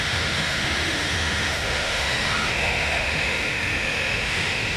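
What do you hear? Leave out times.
Cordless electric grooming clippers running steadily as they shave a dog's matted coat down to the skin.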